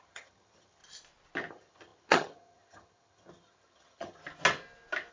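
Scattered knocks and clicks of two microwave-oven magnetrons and a plastic heat gun being handled and pushed together, the loudest about two seconds in.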